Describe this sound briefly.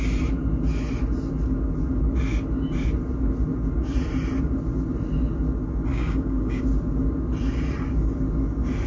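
Felt-tip marker strokes across sketchbook paper.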